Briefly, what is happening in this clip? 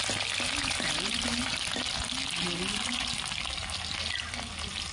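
Batter-coated cauliflower florets deep-frying in hot oil in an iron kadai, sizzling and crackling steadily, with a metal spatula scraping and tapping the pan now and then.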